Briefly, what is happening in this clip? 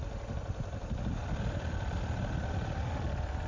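Engine of an off-road vehicle running as it drives across rough grassy ground.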